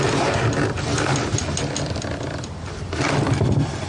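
Small objects being handled on a desk: a run of light clicks and rattles, then a louder knock a little past three seconds in.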